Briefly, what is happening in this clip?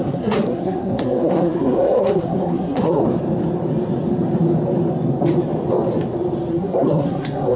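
Ride noise inside a moving Railjet passenger coach.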